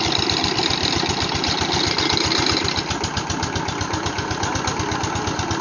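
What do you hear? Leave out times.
Rebuilt 16 HP Peter diesel engine, fitted with new piston, rings and sleeve, running steadily with an even firing beat while belted to a water pump.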